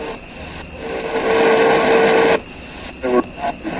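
AM radio loudspeaker tuned between medium-wave stations: faint static, with a steady whistle coming up about a second in and cutting off sharply partway through. Near the end come a few short bursts of weak signal as the dial steps toward 1620 kHz.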